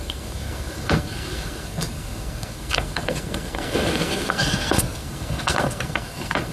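Handling noise: scattered light clicks and taps, about a dozen in all, with a short soft rustle in the middle.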